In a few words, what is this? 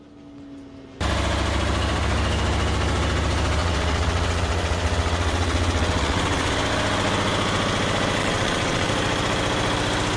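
washing machine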